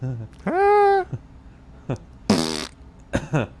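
Men's vocal reactions to a joke: a held vocal tone that rises and then levels off about a second in, then short bursts of laughter.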